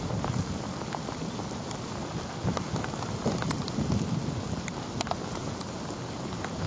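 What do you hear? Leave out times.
A sudden heavy downpour.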